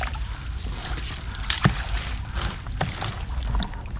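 A cast net being hauled up out of the water, splashing and dripping, with a few sharp knocks, the loudest about one and a half seconds in. A steady low rumble of wind on the microphone sits under it.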